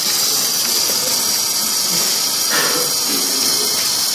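Oxy-fuel brazing torch flame hissing steadily while a copper tube joint on a refrigerator compressor is brazed. One short tap sounds about three seconds in.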